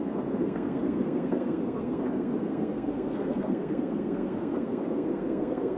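Underwater ambience: a steady low wash of water with faint scattered clicks.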